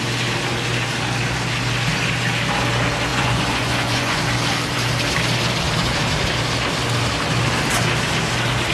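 Steady splashing and pattering of water from a backyard swimming pool's water feature spilling into the pool, with a low steady hum underneath.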